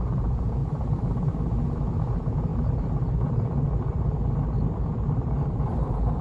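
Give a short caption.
A car driving along a road: a steady low rumble of road and engine noise, with no sudden changes.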